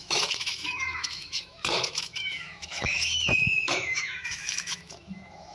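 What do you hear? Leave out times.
Sharp knocks and clatter of kitchen utensils on a plate and pot, with a few high gliding cries between them.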